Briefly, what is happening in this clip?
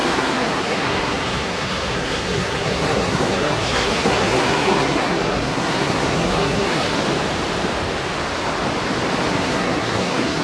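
Small sea waves breaking and washing up a sandy beach.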